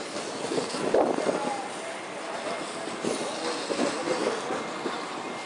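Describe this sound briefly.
Hose spraying water over a fire-damaged Toyota forklift to douse it.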